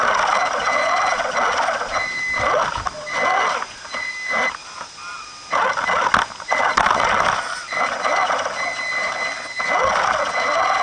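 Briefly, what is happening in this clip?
WLToys A979 electric RC truck's motor and gears whining up close on the car itself, with a steady high tone over the gear noise. The whine cuts out and comes back several times as the throttle is let off and applied.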